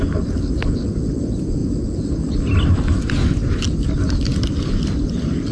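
A few small clicks of fishing tackle being handled, over a steady low rumble. The sharpest click comes right at the start, and another about half a second in.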